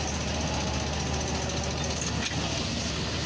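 Swaraj 8200 combine harvester running steadily at close range, its engine giving a constant low hum under an even mechanical din.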